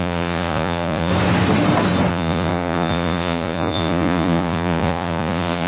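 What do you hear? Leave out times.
Heavy tracked excavators working on concrete demolition: a steady diesel engine drone with hydraulics, and rattling and knocking of broken concrete.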